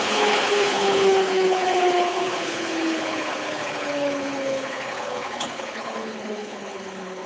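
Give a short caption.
Table saw with a stacked dado set running at speed, cutting a rabbet along the edge of a wooden board in two passes.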